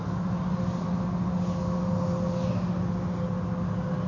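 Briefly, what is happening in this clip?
Automatic car wash running over the car, heard through the car's glass: a steady low machinery hum under the hiss of water and soap sheeting over the windows.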